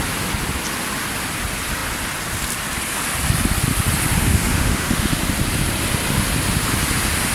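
Surf washing and foaming over a shallow rocky reef, with wind rumbling on the microphone; it grows louder about three seconds in.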